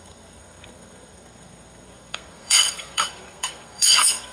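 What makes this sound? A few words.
spoon and bowl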